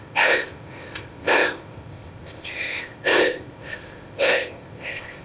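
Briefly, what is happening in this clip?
A man breathing hard and catching his breath after exercise.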